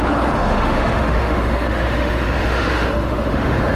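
Hawk 250 motorcycle running at low speed, a steady low engine hum under wind noise on the microphone; the hiss eases about three seconds in.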